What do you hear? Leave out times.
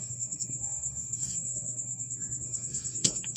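Crickets chirping in a steady, rapidly pulsing high trill.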